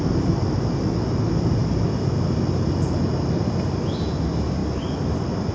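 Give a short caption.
Steady high-pitched insect chorus droning without a break.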